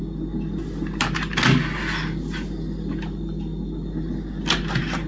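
Handling noise of a 3D-printed plastic model tank: a few light clicks and knocks of plastic, the loudest about one and a half seconds in and a couple more near the end, over a steady low hum.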